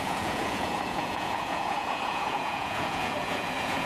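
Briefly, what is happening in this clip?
Container freight wagons rolling past at speed, their wheels clattering rhythmically over the rail joints, with a faint steady ringing tone from the wheels.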